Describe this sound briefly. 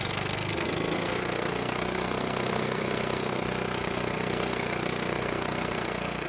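Gasoline engine of a Ditch Witch 1020 walk-behind trencher running steadily.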